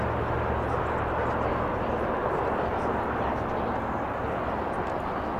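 Outdoor field ambience: a steady wash of noise with the distant, indistinct chatter of players gathered on the sidelines. A low engine drone fades out about one and a half to two and a half seconds in.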